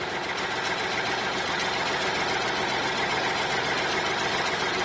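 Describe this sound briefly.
A motor running steadily at an even pitch, with a fast, continuous rattle.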